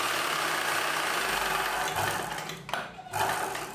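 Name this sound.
sewing machine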